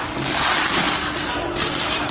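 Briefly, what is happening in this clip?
Plastic stretch wrap being torn and peeled off by hand, crinkling.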